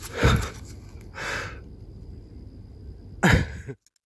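A man coughing three times, the last cough the loudest, then the sound cuts off abruptly.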